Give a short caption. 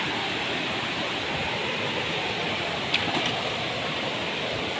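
Waterfall cascading over rock ledges into a pool: a steady, even rush of water.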